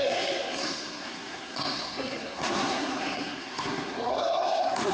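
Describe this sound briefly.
Badminton rally in an echoing hall.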